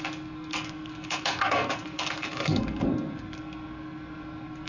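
Wooden boards joined with four large screws cracking and splitting under a hydraulic press: a quick series of sharp cracks, thickest and loudest a little under two seconds in, over a steady hum. The boards are too small for the screws, so the wood splits as the joint gives way.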